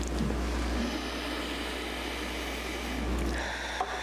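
A steady rushing noise with no clear pitch, about as loud as the speech around it, holding evenly for about four seconds before dying away.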